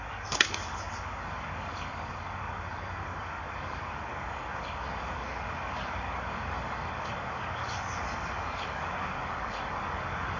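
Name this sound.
air rifle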